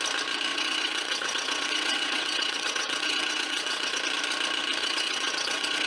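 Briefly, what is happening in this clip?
Milling machine running as an end mill cuts a slot into a round metal shaft: a steady mechanical drone with several high, constant tones, unbroken throughout.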